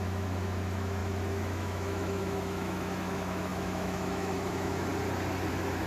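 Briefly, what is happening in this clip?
Honda EB12D silent diesel generator being started in winter.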